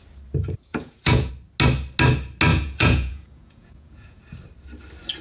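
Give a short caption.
Hammer tapping on a hex key seated in a rusted set screw on a cast-iron drill stand, to shock the seized screw loose.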